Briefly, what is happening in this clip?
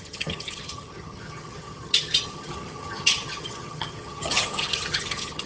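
Wet, sticky squishing and scraping as flaked dried yellow croaker is mixed into gochujang in a stainless steel bowl, with irregular clicks and taps of wooden chopsticks and a spoon against the bowl and an earthenware jar. A faint steady hum runs underneath.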